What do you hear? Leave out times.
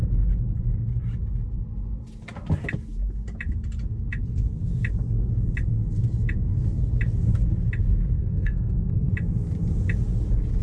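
Steady tyre and road rumble inside the cabin of an electric Tesla Model 3 as it drives.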